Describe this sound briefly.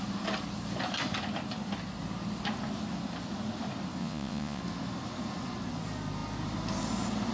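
JCB backhoe loader's diesel engine running steadily while the backhoe bucket digs into stony soil.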